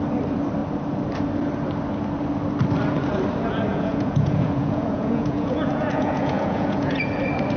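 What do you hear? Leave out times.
Indistinct voices and shouts echoing in a large indoor sports hall during a futsal game, with scattered sharp knocks of the ball being kicked.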